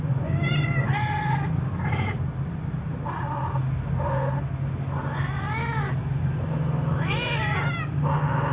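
Cats yowling while mating: a string of about eight drawn-out, wavering caterwauls, several arching up and down in pitch, over a steady low hum.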